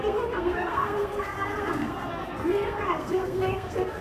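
People talking: chatter of voices, with no other distinct sound above it.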